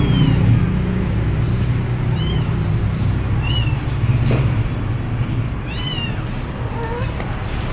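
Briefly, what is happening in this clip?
Young kittens mewing: a few short, high-pitched, arching mews, over a steady low hum.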